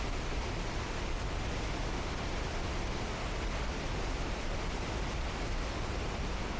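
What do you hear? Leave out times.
Steady, even roar of a large waterfall, the Tortum Waterfall in full spring flood from snowmelt.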